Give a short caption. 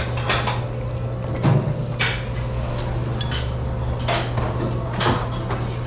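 Dishes and metal utensils clinking and knocking.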